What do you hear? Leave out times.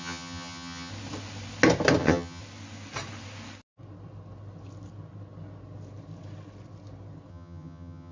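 Noodles and vegetables sizzling in a wok as a wooden spatula stirs them.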